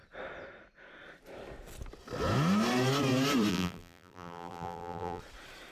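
A man breathing hard in rhythm, then a loud strained groan of effort about two seconds in that rises sharply and wavers for about a second and a half.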